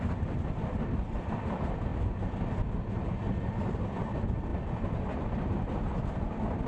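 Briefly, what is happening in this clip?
A moving passenger train's wheels running on the track, with a steady clickety-clack and rushing air on the microphone.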